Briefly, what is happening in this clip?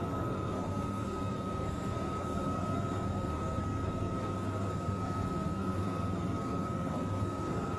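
AH-1Z Viper attack helicopter running with its rotor turning, heard from inside the cockpit: the twin turboshaft engines and four-blade main rotor make a loud, steady noise, a high whine held over a low drone.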